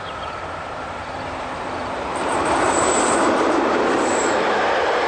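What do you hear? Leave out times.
Electric metre-gauge train running.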